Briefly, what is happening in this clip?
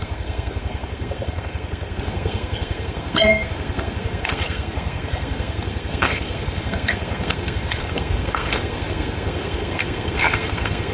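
Knife and wooden spoon clicking and clinking against a clay bowl while a papaya salad with crab is cut and mixed: about a dozen irregular sharp knocks.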